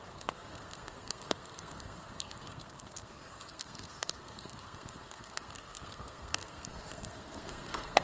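Campfire embers crackling, with scattered sharp pops over a steady hiss. Near the end there is a louder sharp click and the background gets louder.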